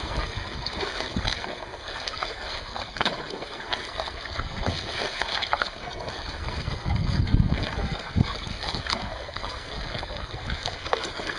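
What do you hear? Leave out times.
Kayak paddle strokes splashing in the water.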